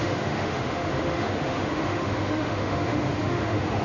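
Steady rushing noise of a large gas burner under a wide wok of green curry, with a brief splash near the start as sliced Thai eggplant is tipped into the curry.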